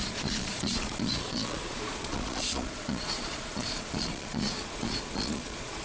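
A stylus writing by hand on a touch screen: a run of short, soft taps and scratches, about two or three a second, as numbers and arrows are drawn.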